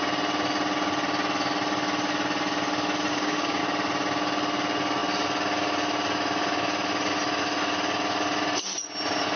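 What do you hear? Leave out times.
Pneumatic hand tool running with a steady mechanical buzz.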